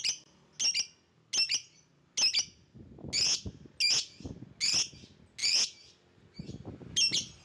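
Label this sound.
lovebird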